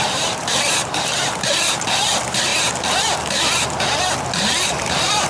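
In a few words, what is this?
wire saw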